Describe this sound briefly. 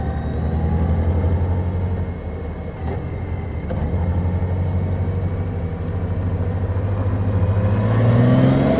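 Honda GL1800 Gold Wing's flat-six engine pulling away from walking pace and accelerating through the gears, its note rising in pitch several times.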